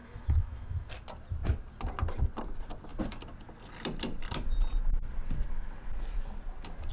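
A string of knocks, clicks and thumps as people get into a car: doors opening and shutting and things being handled, with a low rumble through the second half.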